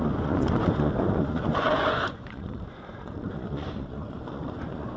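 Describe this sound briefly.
Mountain bike riding fast down a dirt singletrack: wind buffeting the camera's microphone, with the tyres crunching over dirt and stones and the bike rattling over bumps. The noise swells and eases as the speed changes.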